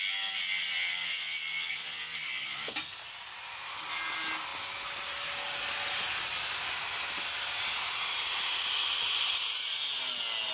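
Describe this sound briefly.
Power saw cutting steadily.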